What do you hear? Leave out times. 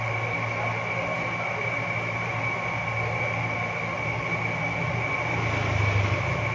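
Steady machine hum with a constant high-pitched whine over it.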